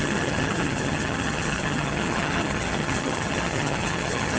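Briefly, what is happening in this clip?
Kubota DC-70 combine harvester's diesel engine and threshing machinery running steadily, a loud machine drone with a pulsing low hum.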